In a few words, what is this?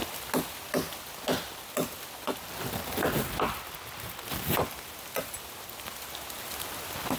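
wood chopping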